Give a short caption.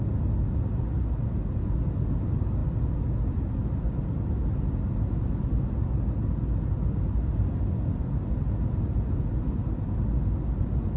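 Car driving at steady speed: a continuous low rumble of road and engine noise, with no changes.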